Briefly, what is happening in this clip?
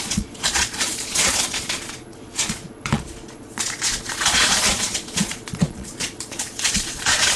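Foil trading card pack wrappers crinkling and tearing as packs are ripped open by hand. The rustling comes in irregular spells with short quieter lulls.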